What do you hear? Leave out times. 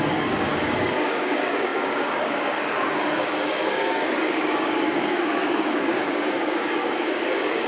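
Paint spray booth's ventilation running.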